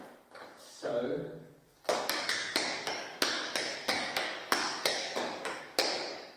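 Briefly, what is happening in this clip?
Metal-plated tap shoes striking a hard tiled floor in quick rhythmic tap strikes as a dancer works through the Suzie Q step: heel shuffle, drop, tap step.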